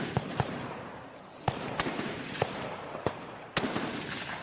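Rifle shots fired from the prone position during a timed practical-shooting stage: three loud cracks about two seconds apart, the first right at the start, with fainter cracks in between and a rolling echo after each.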